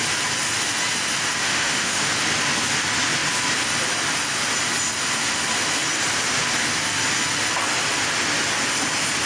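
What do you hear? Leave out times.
Industrial band saw running steadily through a wooden slab, giving an even, unbroken hiss of blade and wood.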